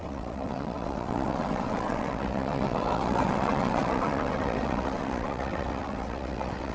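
Freight train cars rolling past: a steady rumble and rattle of steel wheels on the rails, growing louder to a peak a little past midway and then easing slightly.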